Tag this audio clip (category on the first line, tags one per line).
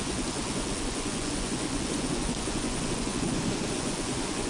Soundscapes > Nature
weather-data
nature
Dendrophone
field-recording
natural-soundscape
modified-soundscape
phenological-recording
soundscape
sound-installation
alice-holt-forest
data-to-sound
artistic-intervention
raspberry-pi